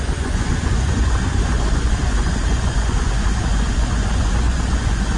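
BMW 1 Series engine idling steadily, heard from inside the cabin with the heater running.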